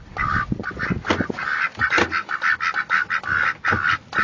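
Ducks quacking in quick succession, a few calls a second, getting busier about one and a half seconds in, with a few sharp knocks as the wooden coop door is handled.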